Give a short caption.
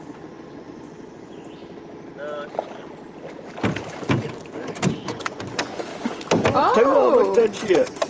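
A fish is hauled from the water on a fishing line and over the side of an aluminium jon boat, against a steady low hum.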